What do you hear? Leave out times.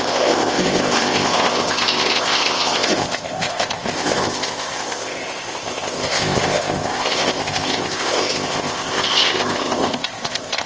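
Skateboard wheels rolling over rough street asphalt, a steady coarse rolling noise, with a few sharp clacks of the board scattered through.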